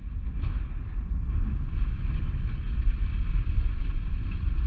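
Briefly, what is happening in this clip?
Explosive felling of a 400-foot steel chimney stack.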